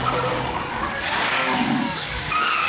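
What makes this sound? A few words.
car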